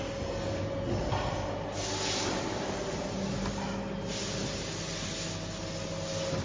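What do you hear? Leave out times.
Compressed-air blow gun hissing in three bursts as the mould of a melamine tableware compression press is blown clean, over a steady machine hum.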